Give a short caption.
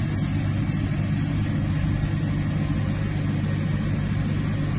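A steady low mechanical hum over an even hiss.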